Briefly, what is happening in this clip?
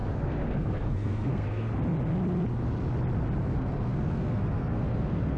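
CFMoto Papio's small single-cylinder engine running.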